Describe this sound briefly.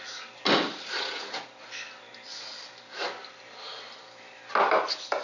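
Scattered knocks and scrapes of a hand and arm working inside a model jet's wooden fuselage, with soft rubbing in between.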